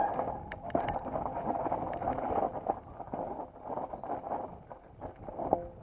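Mountain bike rolling down a rough dirt trail: tyres crunching over dirt, roots and stones, the frame and chain rattling with frequent sharp knocks, and wind on the microphone.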